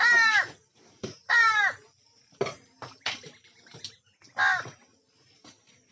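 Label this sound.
crow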